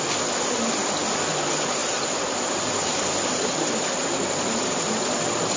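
Steady, high-pitched chorus of insects, likely crickets, with a few faint rustles of Bible pages being turned.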